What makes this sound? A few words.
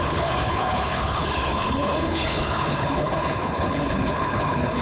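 light rail train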